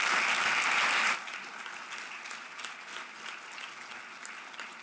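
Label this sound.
applause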